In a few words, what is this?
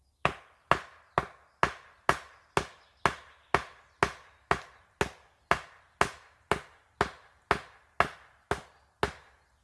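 wood chopping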